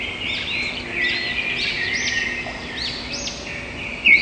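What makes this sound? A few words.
bird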